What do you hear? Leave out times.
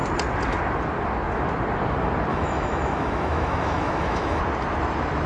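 Steady outdoor background rumble with a few sharp plastic clicks.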